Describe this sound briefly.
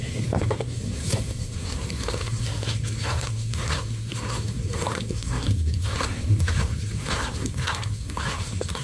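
A bare hand squishing and kneading wet chopped chili paste into raw chicken wings in a bowl: a run of irregular wet squelches.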